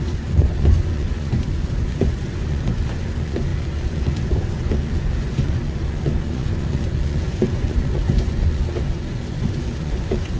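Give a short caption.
Heavy rain drumming on a moving car, a dense patter of drops over a steady low rumble, with a couple of louder surges.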